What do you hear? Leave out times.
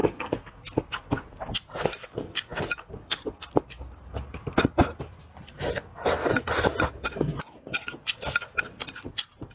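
Close-miked eating: steady, loud chewing and lip-smacking of mouthfuls of rice and stir-fried green peppers, with chopsticks now and then scraping and clicking against the bowl.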